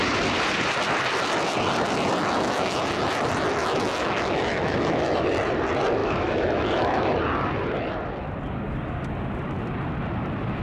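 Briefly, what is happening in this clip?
Hellenic Air Force F-4E Phantom II taking off: its two General Electric J79 turbojets at takeoff power give a loud, continuous jet roar.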